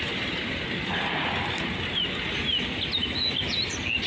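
Small birds chirping: a run of short, quick chirps, most of them in the second half, over steady outdoor background noise.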